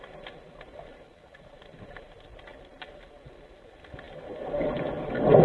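Underwater ambience heard through a submerged camera: sparse sharp clicks and crackles over a faint hiss, then a rush of moving water that swells over the last second and a half.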